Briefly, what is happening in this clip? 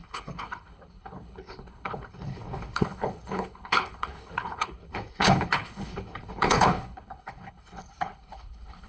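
Metal parts clicking, knocking and scraping as a new rear shock absorber and coil spring assembly is worked into place on a car's suspension.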